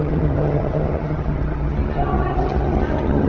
Tunnel cyclable, Duingt, France - Dans le tunnel
A l'intérieur du tunnel de la piste cyclable du lac d'Annecy à Duingt, à l'écoute des pneus, diversité des cyclistes de passage, un mono roue électrique....réverbération de ce tunnel courbe, vestige de l'ancienne ligne de chemin de fer Annecy Ugine de la compagnie PLM.
France métropolitaine, France, August 2022